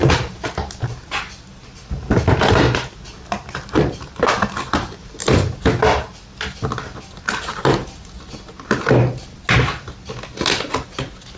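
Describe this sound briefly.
A cat biting and tearing at the edge of a thin cardboard box: irregular crunches and rips of cardboard.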